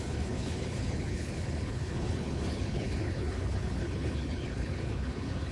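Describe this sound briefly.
Freight train passing close by as it builds speed.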